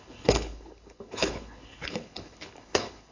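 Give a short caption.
A box cutter slitting the sealed end of a cardboard box and the top flaps being pulled open: cardboard scraping and handling, with a few sharp clicks and taps.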